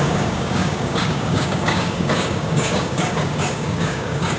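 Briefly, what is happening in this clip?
Indian Railways passenger train passing close by.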